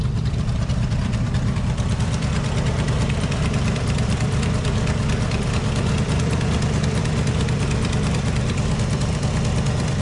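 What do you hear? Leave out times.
A Shelby Cobra replica's 350 V8, rated at 420 horsepower, idling steadily.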